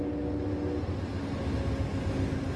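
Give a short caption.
Amtrak passenger train passing at street level.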